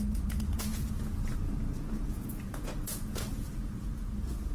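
Utility knife slitting and picking at the plastic shrink-wrap on a cardboard CD sleeve: scattered crinkles and sharp clicks of the film, the loudest a pair about three seconds in. A steady low hum runs underneath.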